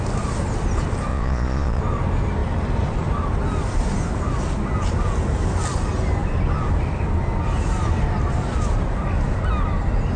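A flock of crow-family birds calling over and over in short calls, one or two a second. A steady low rumble runs underneath, with a few sharp clicks.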